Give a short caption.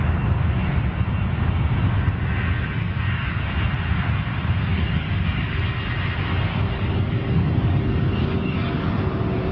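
Boeing C-17 Globemaster III's four Pratt & Whitney F117 turbofans at takeoff thrust during the takeoff roll. A loud, steady jet noise with a high whine and a lower tone that slowly drops in pitch as the aircraft passes.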